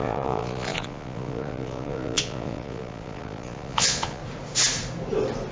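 Indistinct voices talking quietly, with a sharp click about two seconds in and two short hissing noises near the end.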